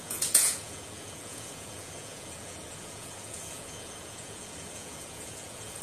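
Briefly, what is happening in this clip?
Steady low room hum.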